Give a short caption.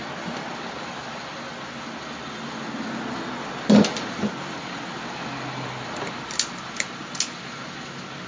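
Hand-tool clicks and small metallic clatter from crimping ring terminals onto speaker cable.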